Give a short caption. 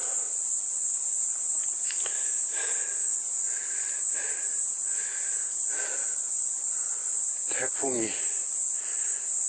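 A steady, high-pitched chorus of insects such as crickets runs throughout.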